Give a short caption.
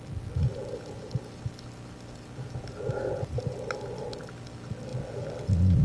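Muffled underwater sound picked up by a diver's camera.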